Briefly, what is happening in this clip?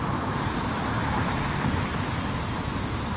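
City street traffic noise.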